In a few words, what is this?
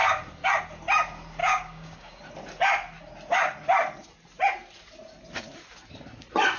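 dog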